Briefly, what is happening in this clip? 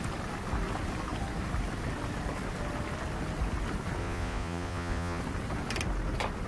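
Flour-and-starch-coated chicken pieces deep-frying in hot oil: a steady, dense sizzling crackle.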